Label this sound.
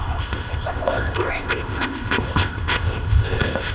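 tennis ball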